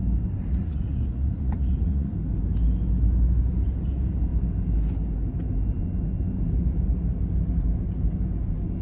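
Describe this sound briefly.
A steady low rumble of cars moving slowly along a dirt road, with a few brief clicks.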